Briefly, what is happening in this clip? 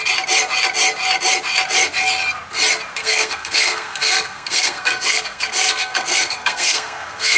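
Hand file being stroked across the parting line of a metal flywheel casting, filing it down to a flat edge. The strokes come in a steady, even rhythm with long back-and-forth sweeps.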